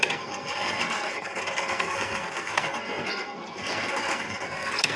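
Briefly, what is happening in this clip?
A steady, dense buzzing drone runs throughout.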